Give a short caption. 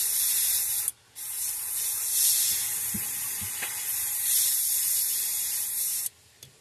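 Gravity-feed airbrush spraying paint over a stencil in a steady hiss.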